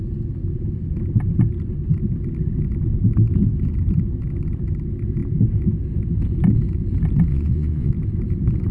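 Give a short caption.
Car driving slowly along a rough dirt track: a steady low rumble of engine and tyres on the dirt. Scattered sharp knocks and clicks come from bumps and loose stones.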